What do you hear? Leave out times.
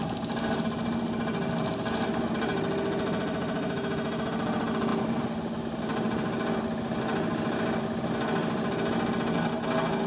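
Excavator-mounted vibratory pile driver shaking a timber house pile into the ground: a steady, even drone over the excavator's diesel engine, with no separate hammer blows.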